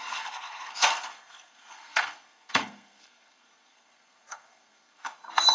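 A ceramic gratin dish scraping onto the wire rack of a BALMUDA toaster oven, then a sharp clack and a few knocks as the oven door is shut, and clicks as the dial is turned. Near the end, a short cluster of clicks with a brief high tone.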